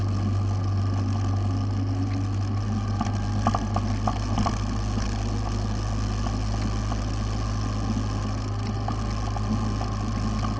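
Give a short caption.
Motorcycle engine running steadily while riding, with road noise.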